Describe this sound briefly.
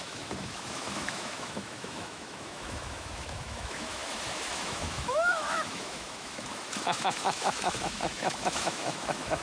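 Small waves washing in over a shingle shore and around rocks.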